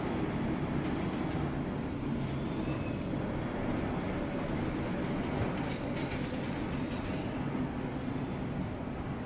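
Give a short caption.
Storm wind and heavy seas rushing steadily around a tanker in a gale, with a low rumble underneath and a faint whistle now and then.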